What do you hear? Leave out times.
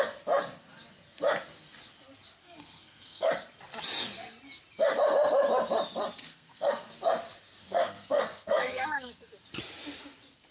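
An animal barking in short, sharp bursts mixed with people's voices.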